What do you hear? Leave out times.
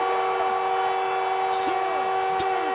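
Arena goal horn sounding a steady chord of held tones over a cheering crowd, signalling a home-team goal.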